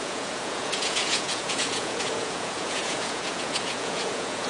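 Fine embossing powder being poured, a faint soft pattering hiss with tiny ticks that thickens from about a second in.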